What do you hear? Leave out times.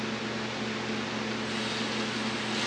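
Steady mechanical hum throughout.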